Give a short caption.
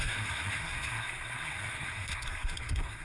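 Wind buffeting the camera's microphone and the rush of a mountain bike's tyres over loose volcanic gravel during a fast downhill run.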